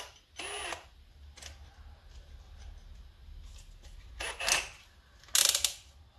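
Ryobi One+ HP brushless hammer drill's motor given two quick trigger blips, spinning up and down, to work the keyless chuck while the bit is changed. Then ratcheting clicks and a louder metal clatter near the end as the paddle bit is handled and fitted into the chuck.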